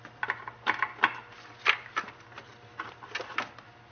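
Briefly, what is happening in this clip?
A string of light, irregular clicks and knocks as the oil dipstick tube is worked free and drawn out past the engine-bay hoses, over a steady low hum.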